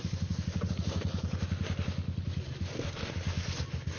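A small engine running steadily nearby with a fast, even putter, and a single short click about three seconds in.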